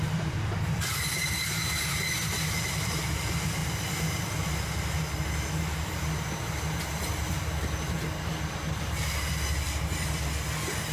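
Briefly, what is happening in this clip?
Aurizon grain train's hopper wagons rolling past, steel wheels on rail giving a deep steady rumble. Thin high squeals from the wheels come and go over it.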